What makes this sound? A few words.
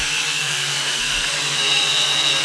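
drone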